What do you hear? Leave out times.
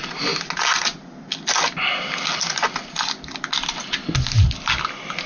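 Kapton tape being pulled off its roll and pressed down over the nickel strips of a lithium iron phosphate cell pack: crinkling of the thin film with scattered light taps and clicks.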